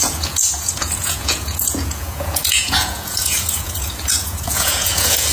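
Close-miked mouth sounds of a person biting into and chewing braised pork trotter on the bone, with scattered sharp smacks and clicks, the loudest about half a second in.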